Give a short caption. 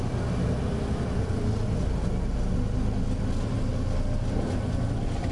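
Hino P11C diesel engine of a 2001 Hino Blue Ribbon City non-step city bus, heard from inside the cabin with the windows half open.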